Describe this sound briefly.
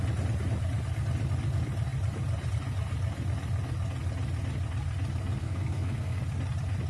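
10PD1 bus diesel engine idling steadily on a test run out of the vehicle.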